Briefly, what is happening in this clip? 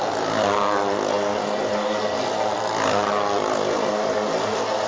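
Engine of a vehicle riding round the wooden wall of a well-of-death drum, running hard without a break.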